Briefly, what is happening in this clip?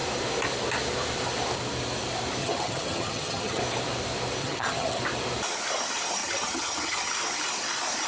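Electric hand mixer running steadily, its beaters churning a large bowl of liquid egg with a wet, hissing swish.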